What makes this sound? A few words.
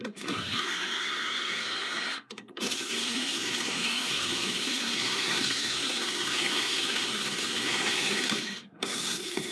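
toy claw machine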